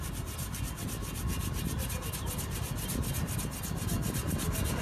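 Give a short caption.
Hand sanding of hardened filler on an aluminum car wheel with 80-grit sandpaper, a rough rubbing scrape.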